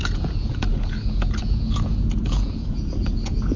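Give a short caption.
People eating with chopsticks: crunching and chewing raw papaya salad and lettuce, with many short sharp clicks of chopsticks against a metal tray, over a steady low rumble.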